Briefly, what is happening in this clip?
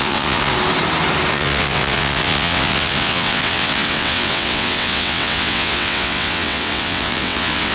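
Wet-street traffic: a steady hiss of rain and tyres on wet road.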